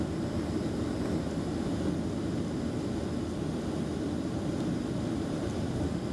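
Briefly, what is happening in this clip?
Steady cabin noise of a Boeing 737-800 climbing out after takeoff, heard from a seat over the wing: its CFM56-7B turbofan engines and the airflow make an even, low-pitched noise that does not change.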